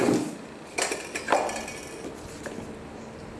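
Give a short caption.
Aerosol spray-paint cans hissing in short bursts.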